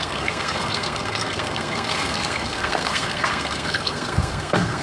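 Old automatic transmission fluid trickling steadily from the drain hole of a 2013 Toyota Camry's six-speed automatic transmission pan, with the level tube pulled out. A sharp knock comes near the end.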